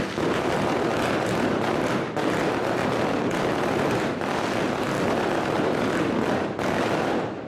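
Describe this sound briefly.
A beehive rocket tower (Taiwanese fengpao) firing a dense, unbroken barrage of rockets and firecracker bangs.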